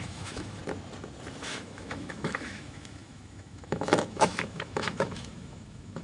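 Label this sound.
spirograph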